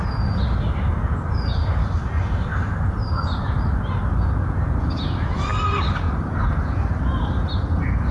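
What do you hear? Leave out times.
Birds calling repeatedly in short chirps.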